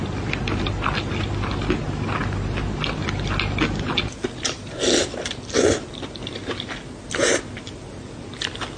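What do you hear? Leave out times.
Close-miked chewing of seaweed-wrapped kimbap: a run of small wet mouth clicks and crunches.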